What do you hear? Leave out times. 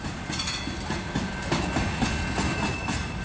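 Freight train's tank cars and covered hopper cars rolling past: a steady rumble and rattle of steel wheels on the rails.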